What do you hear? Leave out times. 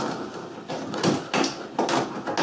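Plastic multi-pin wiring connectors and loom wires being handled and pushed onto a washing machine's control board: irregular clicks, knocks and rustling.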